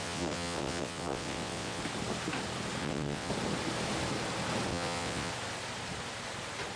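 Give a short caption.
Longtail boat moving along the river.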